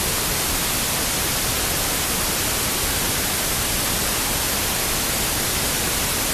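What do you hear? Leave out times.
Steady hiss of static, even and unchanging throughout, with no other sound on top of it.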